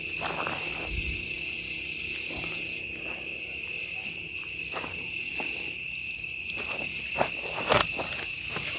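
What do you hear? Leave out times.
Crickets chirping steadily in a night-time insect chorus, with a few faint clicks and rustles.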